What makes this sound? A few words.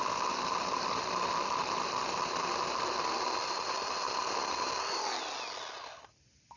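chainsaw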